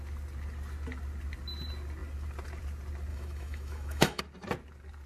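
Cooked chicken pieces being tipped from a glass bowl into a pan of creamy pasta: soft scattered clicks over a steady low hum. A little after four seconds in come two sharp knocks, and the hum drops away after them.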